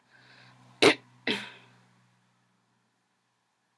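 A person coughing twice, about half a second apart, the first cough the louder, after a short breathy lead-in. The person is sick.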